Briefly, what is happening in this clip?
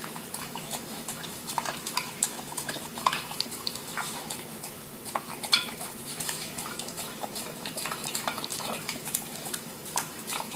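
A terrier mix dog eating canned wet food mixed with kibble from a glass dish: quiet, irregular mushy chewing and biting with scattered sharp clicks, over a steady low hum.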